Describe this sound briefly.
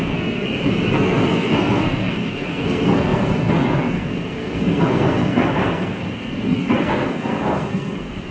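Thameslink Class 700 electric multiple unit pulling out of an underground platform.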